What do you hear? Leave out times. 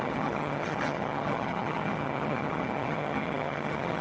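A police siren winding down.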